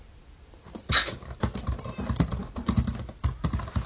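Typing on a laptop keyboard: a run of light, irregular key clicks. One short sharp sound comes about a second in, just before the clicking starts.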